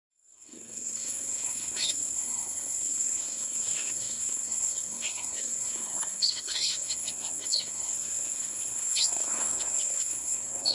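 Bird chirps and calls over a steady, high-pitched drone of insects, fading in about half a second in. Near the end the birds and insects stop and a rushing noise takes over.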